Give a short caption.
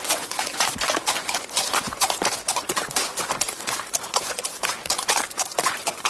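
Horse's hooves clip-clopping at a trot: a steady, dense run of sharp hoof strikes.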